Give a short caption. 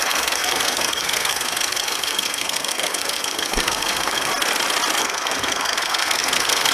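Gauge 1 live-steam model locomotives running, with a steady hiss of steam.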